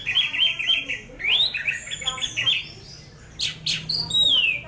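Orange-headed thrush singing in half breeding condition: fast runs of quick repeated notes, with a rising whistle about one and a half seconds in and a falling whistled note near the end.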